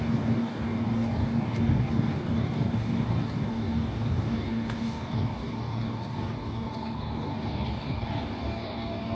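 Steady low mechanical hum from the standing Ghan passenger train, with a held low tone. From about six and a half seconds in, several higher whining tones join it.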